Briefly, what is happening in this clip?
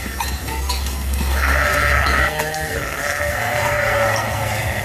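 A flock of sheep bleating, many calls overlapping one another.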